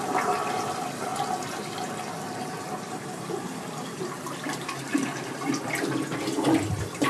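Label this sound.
toilet and faucet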